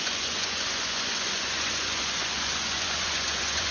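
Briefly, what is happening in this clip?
Hail and rain falling hard, a dense, steady hiss of pellets and drops hitting the ground and nearby surfaces.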